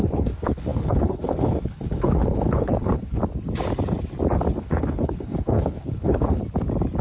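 Strong wind buffeting the microphone: a loud, gusty rumble that rises and falls without pause.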